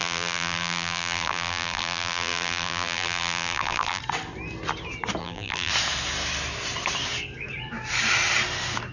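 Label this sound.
sprayer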